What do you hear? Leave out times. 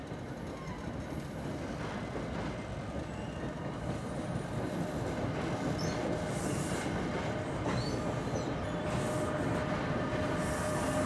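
NJ Transit electric commuter train pulling out and running away down the line, with a steady whining tone over the rumble of the wheels.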